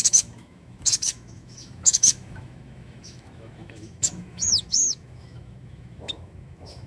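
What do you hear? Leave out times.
A sunbird (sogon) singing.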